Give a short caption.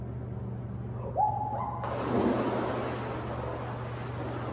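A person falling into an indoor swimming pool.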